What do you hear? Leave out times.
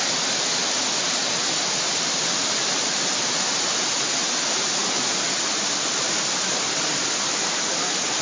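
Nabegataki waterfall pouring into its plunge pool: a steady, even rush of falling water that stays high in pitch and does not change.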